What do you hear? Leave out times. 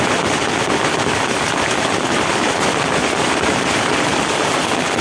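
Steady rain falling, with many separate drops ticking through an even hiss.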